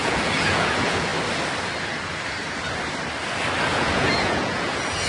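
Ocean waves washing: a steady rush of surf noise that swells and eases.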